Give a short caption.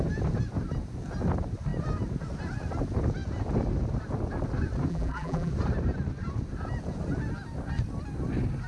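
A flock of Canada geese honking overhead, many calls overlapping.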